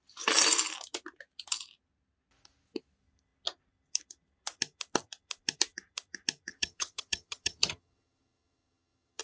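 Small plastic building bricks being handled and snapped together: a brief loud rattle of loose pieces just under half a second in, then a quick run of sharp clicks, about three a second, as bricks are pressed onto a plate, with a heavier clunk near the end.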